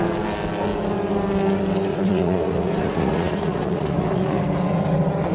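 A pack of TCR touring cars racing past, their turbocharged four-cylinder engines at high revs blending into one steady droning note, with slight shifts in pitch as the cars pass.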